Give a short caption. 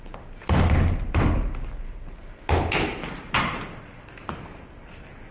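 A series of sharp knocks, about eight in irregular clusters, each ringing out briefly with a short echo.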